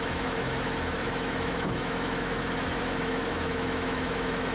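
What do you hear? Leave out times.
2006 Mercedes-Benz B-Class (W245) four-cylinder petrol engine just after a cold start, its throttle body and MAP sensor freshly cleaned.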